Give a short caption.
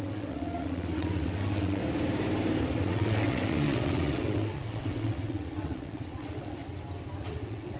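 Plastic toy soldier figure and toy guns being handled, under a steady low rumble.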